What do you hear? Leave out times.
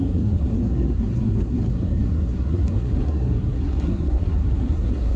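Boeing 737-800's CFM56 turbofan engines running at takeoff thrust, heard from the cabin over the wing as the plane accelerates down the runway: a loud, steady low rumble with a high engine whine held at one pitch.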